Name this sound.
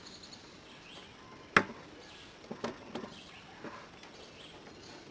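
hand tools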